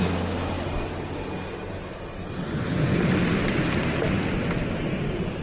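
Air Tractor agricultural plane flying low overhead: its engine and propeller drone drops in pitch as it passes, fades, then swells again about halfway through as the plane comes in once more.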